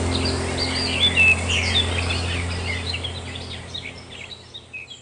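Small birds chirping and twittering over a steady low hum, the whole sound fading away over the last couple of seconds.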